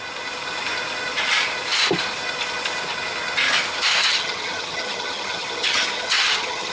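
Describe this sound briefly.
Short rustling handling noises of plastic lab tubing being moved and arranged, coming in three pairs, over a steady faint hum of laboratory equipment.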